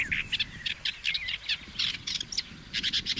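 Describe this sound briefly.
Woodchat shrike singing: a long, unbroken run of rapid short chirps and varied notes.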